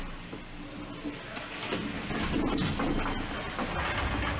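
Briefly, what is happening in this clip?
Ice hockey players skating up to the net in an echoing indoor rink, with scattered knocks from sticks and pads and shouting voices; three louder bursts rise above the rumble.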